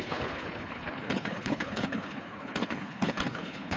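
Aerial fireworks exploding: a quick string of sharp bangs at irregular intervals, some in close pairs, over constant crackling between them.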